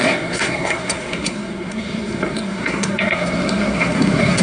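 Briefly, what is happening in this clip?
Irregular metallic clicks and clinks of steel gears and shafts being handled and moved on the opened gearbox of a Bajaj Chetak scooter engine.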